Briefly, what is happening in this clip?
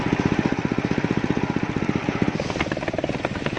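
Engine-driven circular sawmill running steadily, its large blade ripping lengthwise through sengon (albizia) timber.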